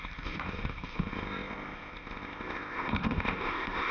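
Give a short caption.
Motocross bike engine revving up and down as it is ridden hard round a dirt track, with sharp knocks here and there.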